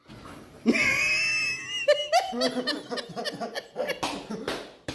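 A man laughing hard, with a high-pitched squealing laugh held for about a second near the start, then broken chuckling.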